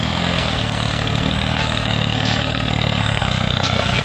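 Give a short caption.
Miniature tractor running steadily while pulling a spring-tine cultivator through sand, a continuous motor sound with a few brief dips in level.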